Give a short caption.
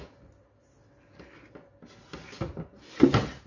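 Wire whisk beating cake batter in a glass bowl: irregular scrapes and taps of the wires against the glass.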